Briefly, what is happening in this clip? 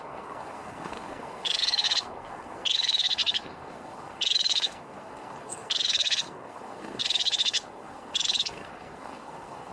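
Crested tit calling.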